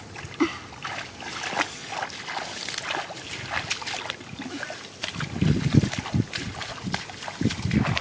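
Tall grass rustling and crackling while hands search through wet, grassy rice-field ground, with light splashing and sloshing of shallow water and a few dull thumps in the second half.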